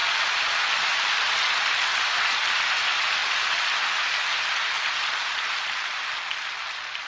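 A large audience applauding steadily, the clapping dying away near the end.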